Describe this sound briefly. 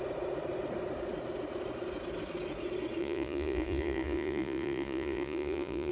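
G-scale model trains running on a garden railway: a steady whine from the locomotives' electric motors and gearing, with wheel noise on the track.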